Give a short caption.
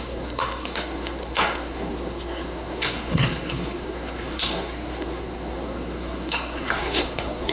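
Snow crab legs being cracked and picked apart by hand, with sharp clicks and snaps of shell scattered irregularly, mixed with wet mouth sounds of eating crab meat: chewing, smacking and sucking. A faint steady hum runs underneath.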